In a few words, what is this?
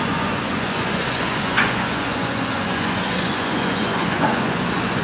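excavator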